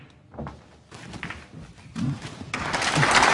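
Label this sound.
snooker balls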